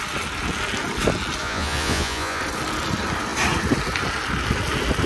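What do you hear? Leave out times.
Wind buffeting a phone's microphone during a bicycle ride, a low rumble with irregular small knocks and rattles from the bike rolling over the path.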